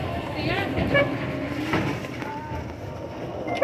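Supermarket ambience: a steady low rumble with faint, indistinct voices in the background.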